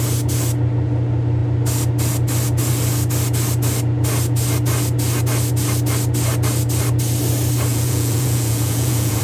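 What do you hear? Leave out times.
Airbrush spraying red Createx paint onto a small diecast van body: a steady, continuous hiss of atomising air and paint, over a steady low hum.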